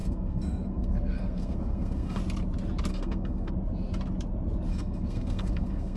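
Steady hum of a parked car's idling engine and air-conditioning fan, with paper food wrappers and napkins crinkling now and then, most loudly near the end.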